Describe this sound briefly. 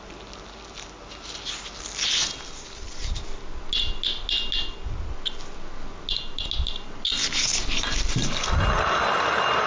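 Rusty steel axe head being ground on a hand-cranked grinding wheel.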